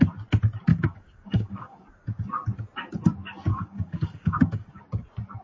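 Typing on a computer keyboard: irregular keystroke clicks, several a second.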